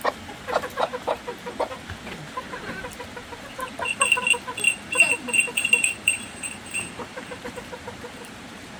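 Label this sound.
chicken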